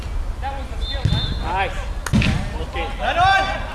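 A football being kicked twice, two sharp thuds about a second apart, the second louder, amid players' shouts.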